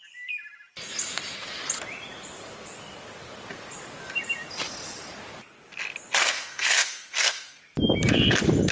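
Cordless drill driving screws into a wooden fence post: three short bursts of the motor, then a longer run of about two seconds near the end. Birds chirp faintly in the first half.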